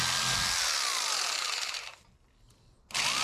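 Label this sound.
jigsaw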